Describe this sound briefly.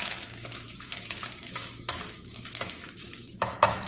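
Small pieces of fat sizzling in hot rendered oil in a nonstick wok while a wooden spatula stirs and scrapes them, with frequent clicks of the spatula on the pan.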